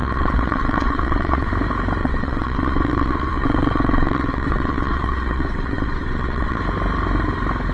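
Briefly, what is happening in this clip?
Hawk 250 DLX dirt bike's single-cylinder four-stroke engine running steadily under way, with no clear change in revs.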